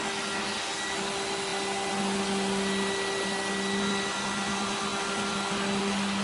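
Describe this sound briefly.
Small CNC router with a 300 W spindle motor milling white plastic sheet, with a vacuum hose drawing off the chips.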